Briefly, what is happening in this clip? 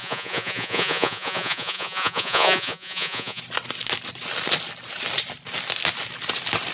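A large box being opened and unpacked by hand.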